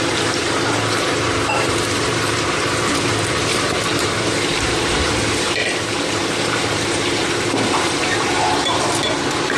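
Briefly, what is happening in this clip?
Onion and spice masala sizzling steadily in an open pressure cooker while a spoon stirs it, clinking against the pot now and then as soya chunks are mixed in.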